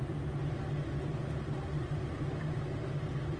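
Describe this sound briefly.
Steady low hum and whir of a running kitchen appliance, unchanging throughout.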